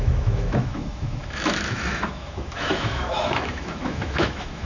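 Scattered scuffs and knocks of people moving through a doorway, with a sharp click about four seconds in and a heavier thud at the very end.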